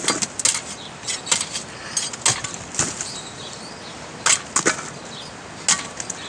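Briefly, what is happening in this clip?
Cold Steel Special Forces Shovel's sharpened blade chopping into fleshy prickly pear cactus pads.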